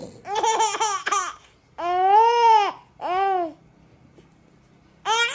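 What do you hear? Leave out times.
Baby laughing and cooing in short high-pitched bursts: a run of giggles.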